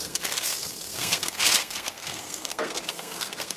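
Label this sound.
paper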